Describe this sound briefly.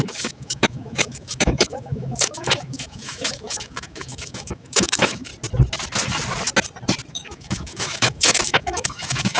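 Thin paper kites crackling and rustling as they are handled and decorated with strips of tape: a string of short, sharp crinkles.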